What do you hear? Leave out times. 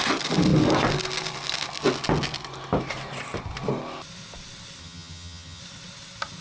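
Irregular clicks, crackles and rustling close by while a fire is lit with a match.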